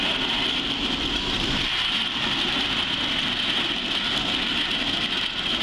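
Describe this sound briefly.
Soybean dehulling machine running steadily.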